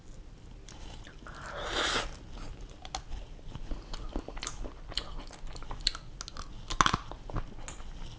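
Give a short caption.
Cooked spiny crab legs being cracked and snapped apart by hand, their thin, brittle shell giving sharp cracks throughout.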